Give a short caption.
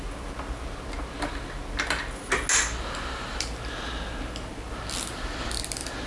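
Scattered clicks and knocks from tools and metal parts being handled while a mobility scooter is torn down.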